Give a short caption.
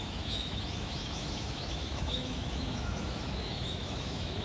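Small birds chirping and twittering again and again in the trees over a steady background hum.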